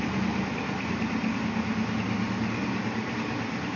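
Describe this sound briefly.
Suzuki GS500F's air-cooled parallel-twin engine idling steadily, with no revving.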